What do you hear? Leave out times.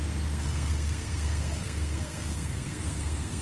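Passenger train pulling away from the platform.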